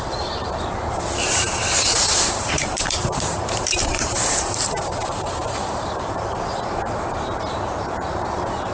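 Air rifle being cycled for the next shot: a brief sliding rasp about half a second in, then a run of sharp metallic clicks around two and a half to three and a half seconds in.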